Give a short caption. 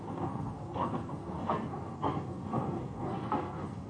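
Rail-recovery train on a narrow-gauge line moving off and dragging its wedge sled to rip the rails from the sleepers.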